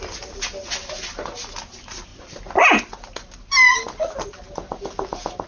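Eight-week-old miniature schnauzer puppies at play: light scuffling, then a loud sharp yip about halfway through, followed at once by a wavering high-pitched squeal.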